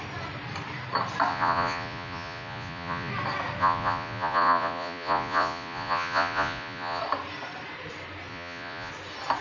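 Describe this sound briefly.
Hands kneading gram-flour and malai dough in a glass bowl.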